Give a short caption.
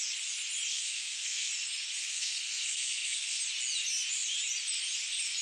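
Steady, dense high-pitched chirring of an insect chorus, made of countless rapid chirps with no low sound beneath it.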